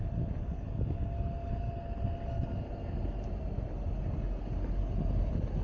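Low rumble of a vehicle with a faint steady whine running through it, growing slightly louder near the end.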